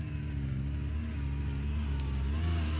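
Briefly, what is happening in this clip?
Honda CRF dirt bike engine revving hard as it climbs a rut.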